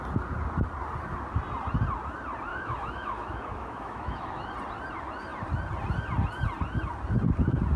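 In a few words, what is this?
siren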